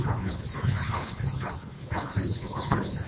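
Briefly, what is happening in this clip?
A brood of young domestic chicks peeping continuously in quick, high chirps, over a steady low hum.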